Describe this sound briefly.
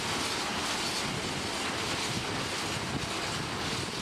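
Freight train of empty flat wagons rolling steadily past behind a Class 66 diesel locomotive, steel wheels clattering over the rail joints.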